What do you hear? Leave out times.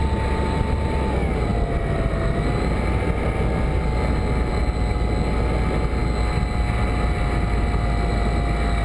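Intermezzo flying wing's motor and propeller whining in flight, heard from a camera on the plane, with wind rushing over the microphone.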